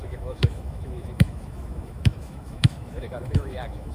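A soccer ball being kicked back and forth in one-touch short passes, each strike a sharp thud. There are five kicks, about one every 0.7 seconds.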